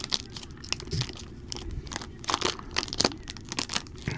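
Foil wrapper of a Topps Tier One card pack crinkling as fingers pick at it and pull it, in irregular crackles that are loudest a little past halfway. The pack is stubborn and won't come open.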